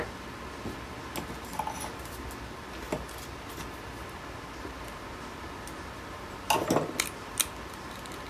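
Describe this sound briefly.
Scattered small clicks and rustles of hands handling a battery pack's wires and electrical tape.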